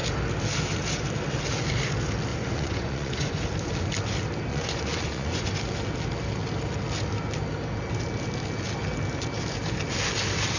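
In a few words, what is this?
plastic bag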